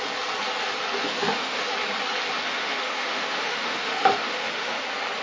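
Sliced okra and onion sizzling steadily in hot coconut oil in a pan while a spatula stirs them, with a single knock about four seconds in.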